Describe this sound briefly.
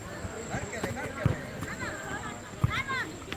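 Football kicked about on a grass pitch: a series of sharp thumps of boot on ball, about eight of them.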